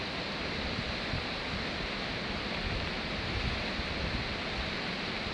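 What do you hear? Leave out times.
Swollen, muddy river in flood rushing past: a steady, even noise of fast-moving water.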